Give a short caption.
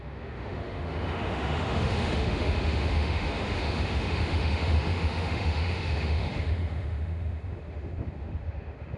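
E7-series Shinkansen train passing at speed: a rush of wheel, rail and air noise with a deep rumble.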